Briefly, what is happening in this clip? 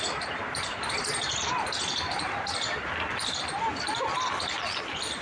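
Birds chirping and calling in the garden trees, over a run of short repeated high ticks.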